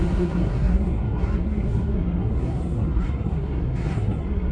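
Heavy truck diesel engine running steadily at an unchanging pitch, plausibly the wrecker's engine powering its winch during the recovery pull.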